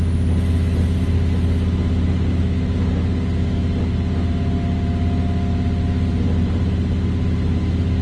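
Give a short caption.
KiHa 40 diesel railcar running between stations, heard from inside the car: a steady low diesel engine drone with rail and running noise, recorded binaurally.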